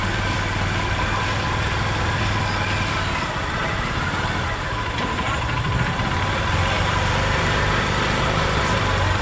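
An engine idling steadily with a low, even hum over a constant background of street noise.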